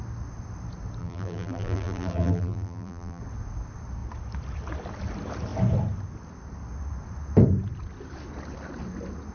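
Canoe paddled along calm water: a paddle stroke swishes through the water every few seconds, with a sharper knock about three-quarters of the way through, over a steady low rumble.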